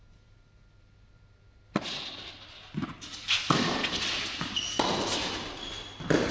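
A tennis rally in a reverberant indoor hall: rackets hitting the ball and the ball bouncing on the clay court, a series of sharp, echoing strikes roughly a second apart that begins about one and a half seconds in after a quiet start.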